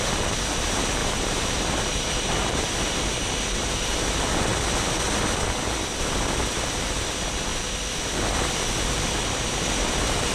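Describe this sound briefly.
Wind rushing and buffeting over the microphone of a camera riding on a radio-controlled F-22 model jet in flight, with the steady whine of its two 70 mm electric ducted fans underneath.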